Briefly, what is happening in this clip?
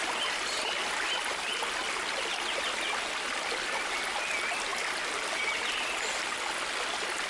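Steady rushing noise like running water.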